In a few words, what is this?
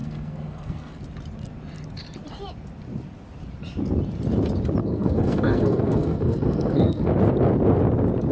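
wind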